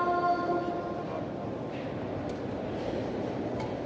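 The muezzin's voice calling the Maghrib adhan holds a long sung note that dies away about a second in, trailing off in the hall's echo. A steady murmur of a large crowd of worshippers follows.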